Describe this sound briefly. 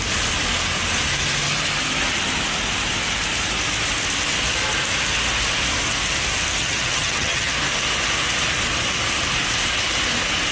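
Heavy tropical rain pouring down steadily onto the road and pavement.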